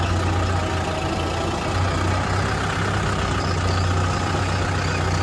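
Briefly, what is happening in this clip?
Kubota M6040SU tractor's four-cylinder diesel engine running steadily as the tractor is driven, its low note holding throughout with small shifts in engine speed.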